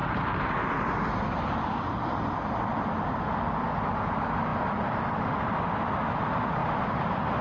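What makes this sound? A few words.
jet aircraft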